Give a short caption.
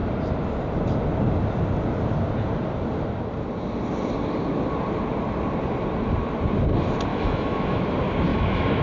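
Four Engine Alliance GP7200 turbofans of an Airbus A380-861 at takeoff climb thrust, passing close overhead.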